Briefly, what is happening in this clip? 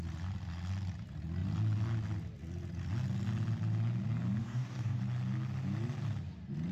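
Engines of several modified compact demolition-derby cars revving and idling at once, their pitches rising and falling in overlapping waves.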